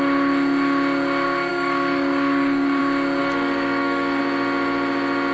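Steam locomotive whistle blowing one long, steady chord of several notes, its lowest notes shifting about three and a half seconds in.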